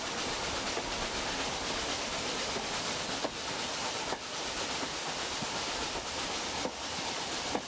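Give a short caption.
Narrow-gauge steam train's coaches running along the line: a steady rush of wheel and rail noise, with irregular clicks as the wheels pass over rail joints.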